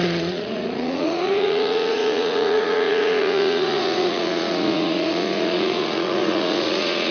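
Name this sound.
pulling tractor engine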